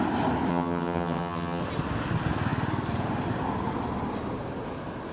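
Road traffic noise: a motor vehicle's engine running close by, somewhat louder in the first half, with voices in the background.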